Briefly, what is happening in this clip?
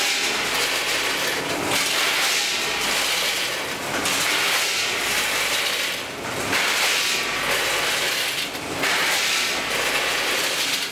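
Multihead combination weigher running: a continuous clatter of hard pasta pieces rattling along the vibrating feeder pans and dropping through the hoppers, mixed with mechanical clacking from the machine.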